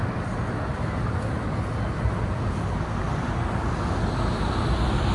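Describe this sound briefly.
Road traffic on a city street: steady tyre and engine noise.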